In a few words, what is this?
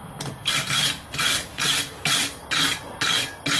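wire brush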